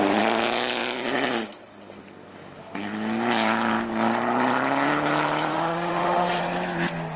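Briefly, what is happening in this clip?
Opel Corsa OPC rally car driven hard on gravel, its engine revving high with the pitch climbing.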